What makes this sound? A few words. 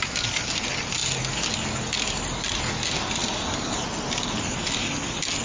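spray paint can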